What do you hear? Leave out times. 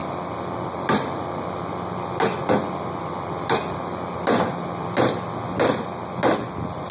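A hollow plastic toy bat being swung against a hard surface.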